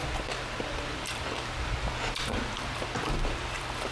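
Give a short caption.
Close-up eating sounds of a person chewing crispy roast pork belly (lechon liempo) and rice with the mouth: many short sharp crunches and lip smacks.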